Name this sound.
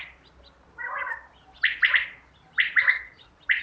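quail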